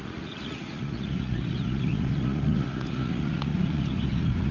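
Kaset Pattana rice combine harvester's engine running steadily while it harvests, a low drone that grows louder about half a second in.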